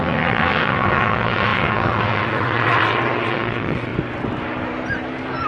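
V-12 piston engine of a WWII fighter flying overhead: a steady low drone with a rushing sound that swells and fades about once a second, a little fainter in the second half.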